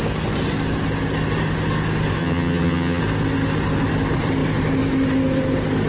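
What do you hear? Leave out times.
Diesel engines of single-drum road rollers running steadily as the rollers compact a gravel surface.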